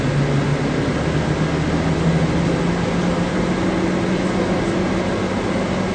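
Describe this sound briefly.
Cabin noise inside a MAZ-103.485 city bus under way: a steady mix of engine and road noise.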